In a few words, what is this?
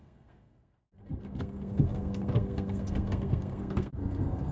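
dolly wheels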